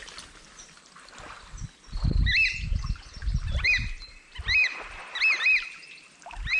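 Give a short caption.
Oystercatchers calling.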